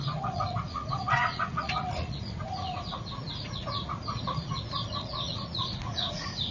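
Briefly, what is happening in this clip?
Chickens clucking in a run of short repeated calls, with many quick high chirps over them, faint in the background.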